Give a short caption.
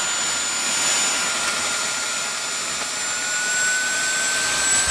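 JetCat P20 micro jet turbine running on a test stand: a continuous high whine over rushing exhaust.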